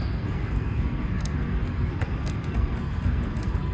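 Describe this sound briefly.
Outdoor background: a steady low rumble with scattered light ticks and taps.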